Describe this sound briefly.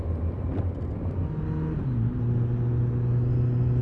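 Kawasaki ZZR1400's inline-four engine running on the move, with wind noise.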